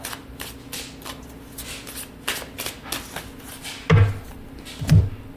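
A tarot deck being shuffled by hand, with a run of light card flicks and taps. About three and a half and four and a half seconds in come two louder, dull thumps of the cards against the tabletop.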